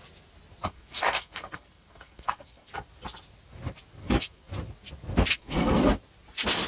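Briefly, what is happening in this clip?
Workshop work sounds of tools, screws and plywood being handled.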